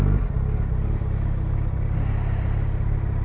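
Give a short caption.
Yamaha FZ1N motorcycle's inline-four engine running under way in traffic, heard from the rider's helmet, its note stepping up and down with the revs.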